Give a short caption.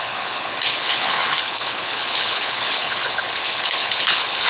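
Dry branches and twigs of a fallen tree rustling and scraping as the trunk is dragged across grass, with a few sharp snapping clicks.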